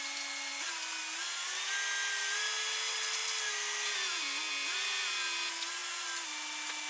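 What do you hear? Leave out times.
Mobile crane running with a steady mechanical whine.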